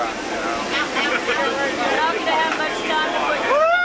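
Many skydivers shouting and whooping together over the steady noise of the Boeing 727's engines and slipstream through the open exit, with one loud yell rising and falling in pitch near the end.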